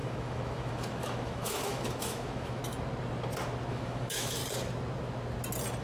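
A few scattered clicks and knocks of a knife and utensils being handled on a steel prep counter, the loudest about four seconds in, over a steady low hum.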